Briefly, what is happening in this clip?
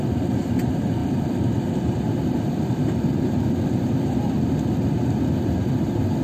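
Steady airliner cabin noise from a window seat in flight: the even drone of the jet engines and rushing airflow.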